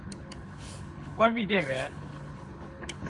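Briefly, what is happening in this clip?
A man speaking two short phrases over a steady low hum, with a few brief rustles in between.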